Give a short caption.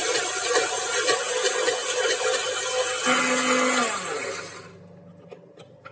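Small electric blender grinding fried peanuts, chillies and garlic dry.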